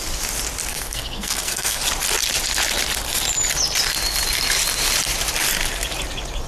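Dry palm fronds rustling and crackling as they are handled and laid onto a stick platform, with many scattered sharp crackles and snaps.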